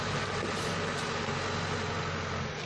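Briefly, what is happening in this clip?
Backhoe loader's diesel engine running steadily as the machine moves.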